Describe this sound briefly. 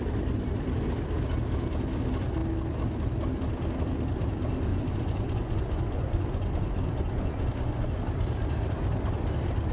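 Class 50 diesel locomotive's English Electric V16 engine running loud and steady as it draws a train of coaches away at low speed, with a faint high whine rising slowly.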